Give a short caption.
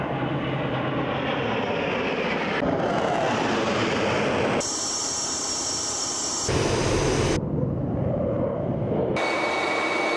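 Military aircraft noise across a run of spliced shots: helicopters flying over.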